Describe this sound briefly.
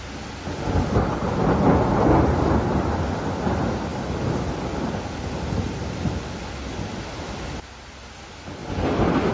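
Thunderstorm: two long rolls of thunder over steady heavy rain.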